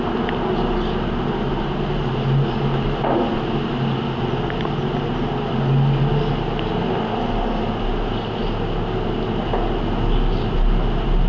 Raseiniai, Lithuania, sculpture
contact microphones on a metallic sculpture. raining.